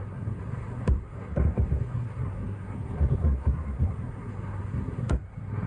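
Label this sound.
keyboard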